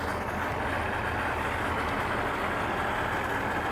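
Mercury two-stroke outboard motors idling steadily with a low hum. They are idled up a little high, which is thought to keep them from stalling when shifted into gear.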